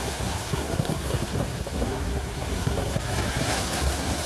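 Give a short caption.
Rough Baltic Sea surf breaking and washing over the concrete tetrapod blocks of a breakwater in a steady, dense rush. Strong wind buffets the microphone, adding a heavy low rumble.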